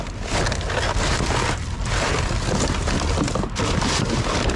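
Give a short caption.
Plastic bags, cardboard and other rubbish rustling, crinkling and crackling as hands dig through a full bin, with many small knocks and clatters.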